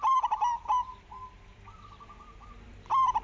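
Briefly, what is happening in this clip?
Zebra dove (perkutut) singing.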